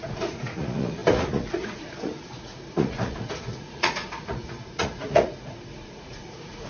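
Kitchen handling sounds: a series of sharp knocks and clatters, about half a dozen spread over several seconds, as things are moved about on the counter.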